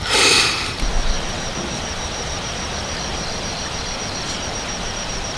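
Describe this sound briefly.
Outdoor night ambience.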